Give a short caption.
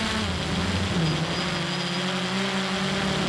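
Multirotor drone's motors and propellers humming as heard from its onboard camera: several close pitches that waver up and down as the motors change speed.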